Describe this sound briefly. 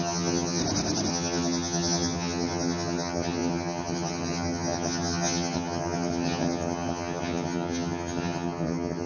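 Graphite pencil scratching lightly on paper in small shading strokes, faint and continuous.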